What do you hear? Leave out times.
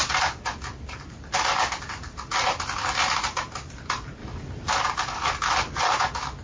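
Grilles II plastic twisty puzzle cube being turned by hand: faint clicking and scraping of its layers as they turn. The sound comes in bursts of several turns with short pauses between.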